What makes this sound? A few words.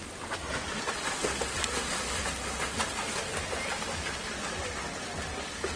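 water splashing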